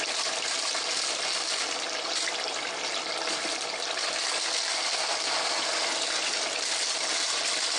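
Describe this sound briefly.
Chicken pieces sizzling in hot oil and sauce in a large stovetop pot.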